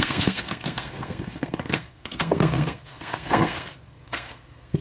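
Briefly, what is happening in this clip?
Packaging being handled: a tape-wrapped plastic case shifted in and lifted out of a styrofoam shipping box.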